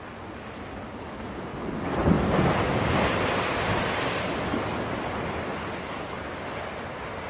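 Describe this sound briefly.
Ocean surf.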